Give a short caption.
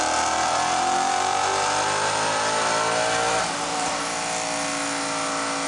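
Twin-turbocharged 5.0 V8 of a 2015 Ford Mustang GT making a dyno pull on 12 psi of boost.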